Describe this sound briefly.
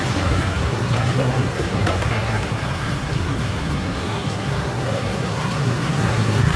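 Steady rain falling on the street, a continuous even hiss; the rain is fairly heavy.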